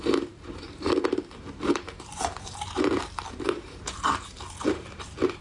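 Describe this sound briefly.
Close-miked crunching and chewing of hard ice chunks.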